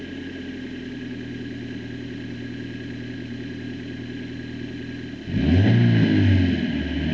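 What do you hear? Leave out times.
Formula 4 race car's turbocharged 1.6-litre Ford EcoBoost four-cylinder engine, heard onboard: idling low with a few short blips as the car rolls to a stop on the grid.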